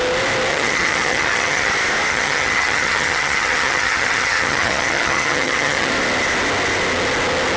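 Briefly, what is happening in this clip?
Super late model dirt race car's V8 engine at racing speed, heard loud from inside the car.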